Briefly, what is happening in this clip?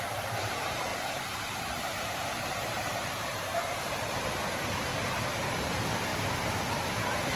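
Steady rush of water pouring over small stone cascades between spring-fed pools.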